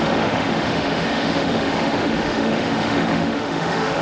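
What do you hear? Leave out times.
Mil Mi-8MTV-1 helicopter running steadily on the ground, its twin turboshaft engines and turning main rotor making a loud, even mix of engine tones and rotor beat.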